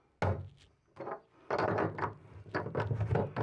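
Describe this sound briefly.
Knocks, thuds and rubbing as a chrome bathtub drain flange, its lip packed with plumber's putty, is threaded into the drain and metal wrenches are handled against the tub.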